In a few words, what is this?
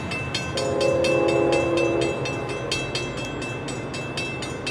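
crossing bell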